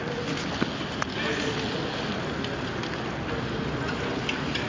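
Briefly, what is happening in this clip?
Street noise.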